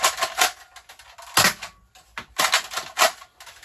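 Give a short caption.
Plastic clacks and clicks of a modified Nerf Roughcut pump-action blaster being worked by hand.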